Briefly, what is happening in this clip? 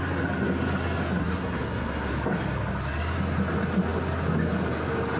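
Caterpillar crawler bulldozer's diesel engine running steadily as it works, a low drone with a thin high whine above it that wavers up and down.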